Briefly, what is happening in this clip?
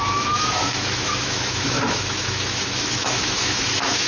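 Chopped onion, green chilli and tomato sizzling steadily in hot oil in a pan.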